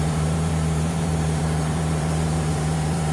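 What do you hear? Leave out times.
TimberKing 2000 band sawmill running steadily as its band blade saws a board off a cypress cant, the engine hum under the cutting noise.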